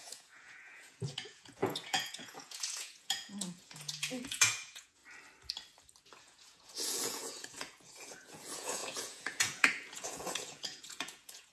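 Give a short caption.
Bowls of phở being eaten: chopsticks and spoons clinking and scraping against ceramic bowls, with noodles and broth slurped in short noisy bursts now and then.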